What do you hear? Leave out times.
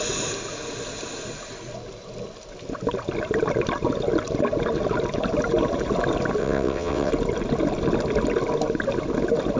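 Scuba regulator breathing heard underwater.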